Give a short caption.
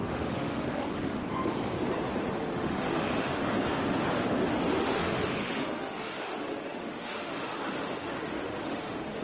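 A loaded freight train of covered grain hoppers rolling past at speed, a steady dense rumble of steel wheels on rail.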